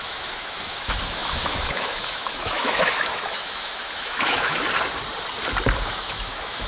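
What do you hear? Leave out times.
River water rushing over a shallow rocky riffle around a kayak's bow, with irregular paddle splashes and water slapping the hull.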